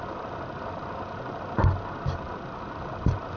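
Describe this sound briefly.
Steady background hum of room noise, even and unchanging.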